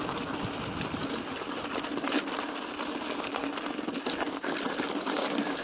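Mountain bike rolling over a rough dirt trail: a steady buzz with scattered rattles and knocks from the bike.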